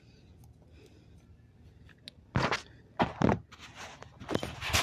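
Handling noises: after a couple of seconds of quiet, a series of knocks, thumps and rustles as Lego pieces are picked up and the handheld phone is moved. The loudest is a thump a little past the middle.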